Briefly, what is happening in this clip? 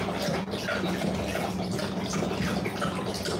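Dogs lapping water from stainless steel bowls: a quick, irregular run of wet laps and small splashes.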